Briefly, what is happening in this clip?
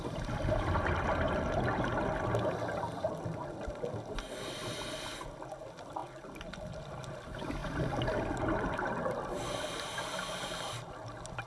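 Scuba diver breathing through a regulator underwater.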